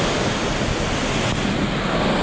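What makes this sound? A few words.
ship's wake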